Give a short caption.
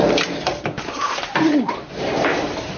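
A few light clicks.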